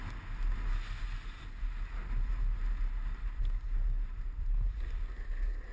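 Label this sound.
wind noise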